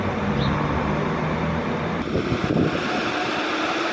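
Coach bus diesel engine idling, a steady low drone, with a few brief irregular knocks a little past halfway.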